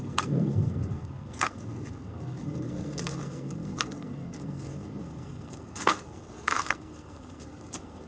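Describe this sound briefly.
Red dirt block crumbling between the fingers.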